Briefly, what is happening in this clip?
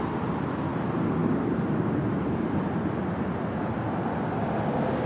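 Boeing 737 MAX 8 airliner's CFM LEAP-1B turbofan engines at takeoff thrust, a steady jet roar that slowly fades as the aircraft climbs away.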